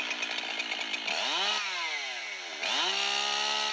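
Two-stroke chainsaw engine revving at high speed, its pitch climbing sharply about one and a half and three seconds in, sinking in between and again near the end.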